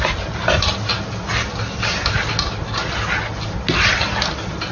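A ladle and hand stirring and pressing a dark, moist ground mixture in a large steel bowl: soft, irregular scraping and rustling, with a sharp click about four seconds in.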